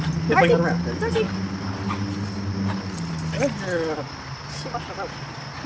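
Short bursts of speech from a video played back at double speed, over a steady high chirring of crickets.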